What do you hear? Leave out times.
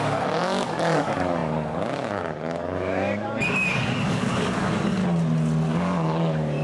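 Rally cars at full throttle on a stage, engines revving up and dropping back at each gear change as they pass, in a series of short clips cut one after another.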